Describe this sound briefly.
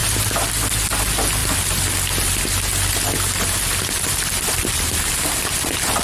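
Steady rainfall: an even hiss with many separate drops ticking through it, and a low rumble beneath.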